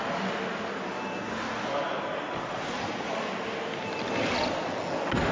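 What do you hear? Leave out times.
Rocker mini BMX riding fast around a skatepark bowl, its tyres making a steady rolling noise.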